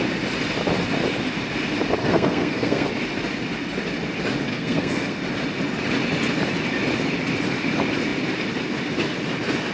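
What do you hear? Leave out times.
Class 56 diesel locomotive.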